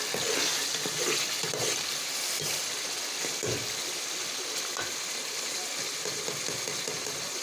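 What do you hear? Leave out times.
Chicken karahi sizzling in a metal pot, stirred with a metal spatula that scrapes and clicks against the pot in frequent, irregular strokes over a steady frying hiss.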